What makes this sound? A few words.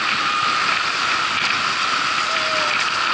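bicycle freewheel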